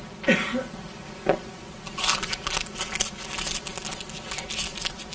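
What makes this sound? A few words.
paper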